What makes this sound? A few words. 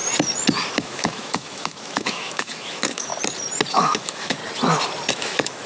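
digging tool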